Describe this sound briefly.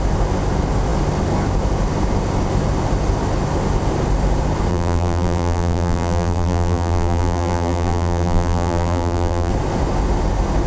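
Cessna 172SP's four-cylinder Lycoming engine and propeller running steadily during the landing approach, heard inside the cabin with air rushing past.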